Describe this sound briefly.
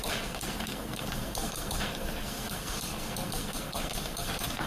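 Irregular clicking of a computer keyboard and mouse, many small clicks coming in quick runs, over a low steady hum.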